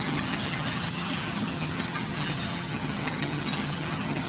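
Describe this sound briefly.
Double-stack intermodal container train's well cars rolling past at speed, giving a steady, loud noise of steel wheels on rail.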